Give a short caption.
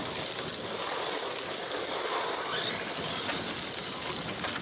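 Radio-controlled rally cars driving over loose gravel, tyres crunching and scattering stones, with their motors running, continuing without a break.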